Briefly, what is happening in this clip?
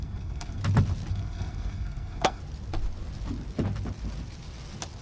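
Scattered light knocks and clicks, about half a dozen spread out, over a low steady rumble.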